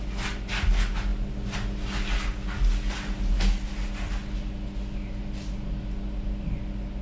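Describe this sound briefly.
Steady room hum.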